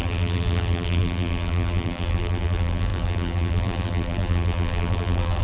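Outdoor harbour ambience: a steady low rumble, with a small bird's short, high chirps repeating every second or so from about a second in.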